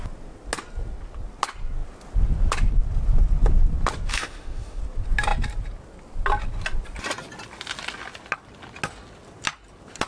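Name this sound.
hatchet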